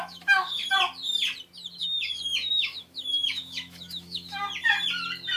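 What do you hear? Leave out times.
Young chicks peeping continuously.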